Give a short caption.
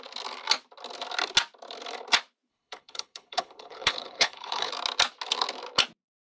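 Small magnetic balls clicking and snapping together, with stretches of scraping and rustling between the clicks; each stretch stops abruptly.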